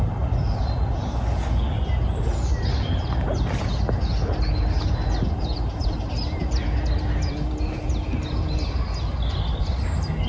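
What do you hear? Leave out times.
Birds chirping and singing in scattered short phrases over a steady low background rumble.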